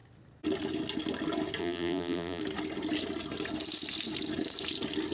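Water poured from a plastic bucket over a puppy, splashing onto a concrete floor. It starts abruptly about half a second in and grows louder, with the heaviest splashing around four seconds in.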